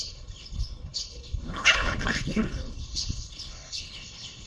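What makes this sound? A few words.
puppy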